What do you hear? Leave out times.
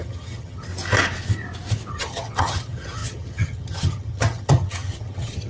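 Clear plastic cling film crinkling as it is wrapped around the top of a milk carton: a faint run of short crackles and taps.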